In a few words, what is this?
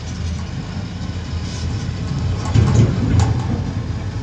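dump truck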